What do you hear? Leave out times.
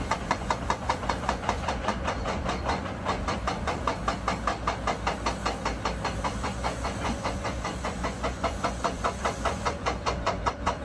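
Heavy diesel construction machinery running with a fast, even knocking beat over a steady hiss.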